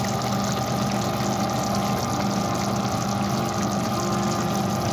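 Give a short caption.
Chicken stew simmering in a pan, a steady bubbling hiss over a low steady hum.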